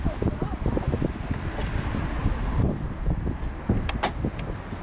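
Heavy, uneven rumble of wind and clothing rubbing on a handheld camera's microphone, with a few sharp clicks about four seconds in.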